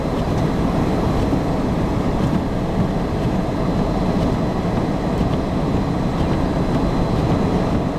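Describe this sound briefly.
Blizzard wind blowing hard, a steady, even rushing noise with no gusting breaks.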